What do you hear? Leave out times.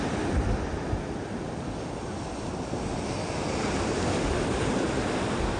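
Ocean waves breaking on a beach.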